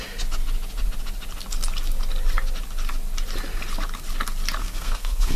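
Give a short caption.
A greyhound eating wet food from a stainless steel bowl: steady chewing with many short clicks and knocks as its mouth works in the bowl.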